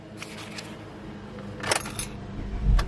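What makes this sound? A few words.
car keys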